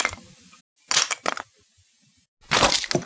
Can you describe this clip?
Sound effects > Objects / House appliances
Wood chips falling
Some wood chips being thrown on the ground and moved around